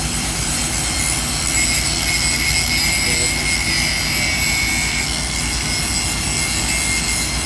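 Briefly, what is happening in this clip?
Crane's diesel engine running with a steady, unbroken drone.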